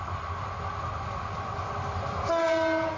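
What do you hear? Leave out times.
A Bangladesh Railway diesel-electric locomotive approaches.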